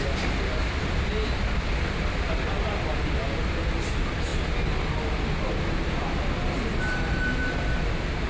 Taipei Nangang Exhibition Center Station - soundwalk
Train Ride, walking in the station, Binaural recordings, Sony PCM D50 + Soundman OKM II